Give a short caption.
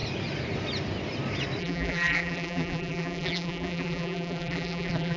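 Whiteboard marker writing, faint short squeaks over steady room hiss.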